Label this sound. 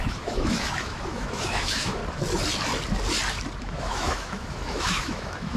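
water splash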